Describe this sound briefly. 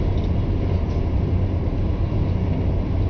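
Running noise inside an ICE 1 passenger coach at speed: a steady low rumble of wheels on rails.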